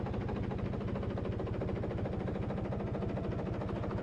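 Yamaha 71N (D200KH) 74 hp boat engine running steadily with an even, rapid beat, sounding healthy.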